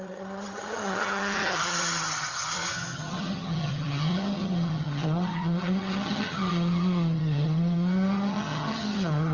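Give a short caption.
A rear-engined Škoda 130 rally car's engine revving hard, its pitch climbing and dropping again and again through gear changes and lifts.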